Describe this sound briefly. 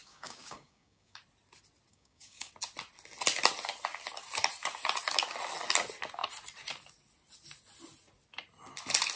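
Clear plastic bag of Daiso Petit Block mini bricks crinkling and rustling as it is handled and torn open, in irregular bursts with short pauses.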